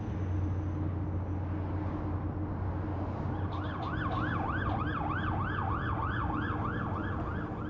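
Steady low city traffic hum, then about three and a half seconds in an emergency vehicle siren starts, its pitch sweeping quickly up and down about three times a second, and the overall sound grows louder.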